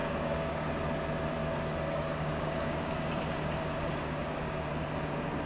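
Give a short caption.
A BCI JXK6120AG bus's rear-mounted Cat C7 inline-six diesel and drivetrain, heard from inside the passenger cabin while under way, running steadily with road noise.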